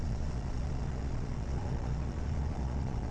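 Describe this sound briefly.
Peterbilt semi truck's diesel engine running steadily at low speed while the truck reverses.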